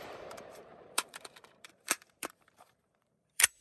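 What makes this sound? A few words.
rifle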